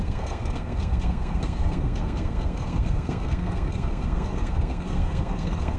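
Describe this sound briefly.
Belarus MTZ tractor's diesel engine running steadily under load as it pulls a round baler picking up hay. A steady low rumble with no break.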